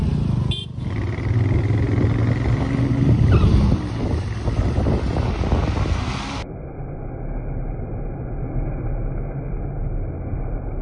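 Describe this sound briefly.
Sport motorcycle engines revving and accelerating as riders pull wheelies. The sound changes abruptly a few times as separate short clips are joined.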